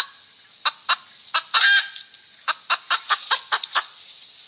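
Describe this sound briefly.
Hen cackling.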